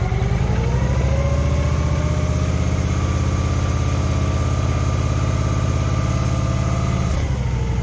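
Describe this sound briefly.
2000 Victory V92SC's V-twin engine running just after starting.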